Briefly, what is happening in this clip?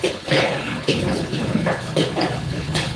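Metal serving utensils and stainless-steel bowls clinking as food is spooned into monks' alms bowls.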